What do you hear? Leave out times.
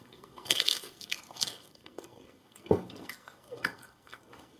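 Two people biting into and chewing fried samosas: crisp pastry crunching and wet chewing in irregular bites, with a few louder crunches.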